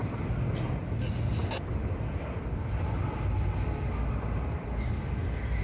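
Double-stack intermodal freight train passing, a steady low rumble of the container well cars rolling on the rails, with a few short clicks about a second in.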